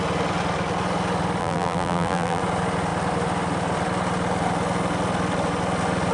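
Hero Honda Glamour's single-cylinder four-stroke engine running steadily, with an even, unbroken beat, while the bike runs on a measured last bit of petrol for a mileage test.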